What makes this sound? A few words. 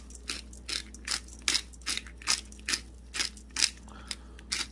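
spice grinder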